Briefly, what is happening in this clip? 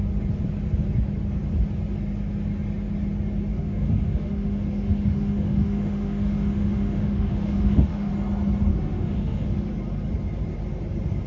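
A John Deere combine harvester running steadily as it harvests wheat: a constant low machine rumble.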